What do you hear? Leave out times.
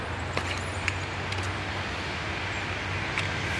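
Outdoor ambience.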